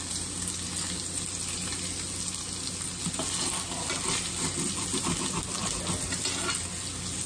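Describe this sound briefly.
Sea robin roe and onions sizzling and crackling in a frying pan, with a steady low hum underneath. The crackling grows busier and louder.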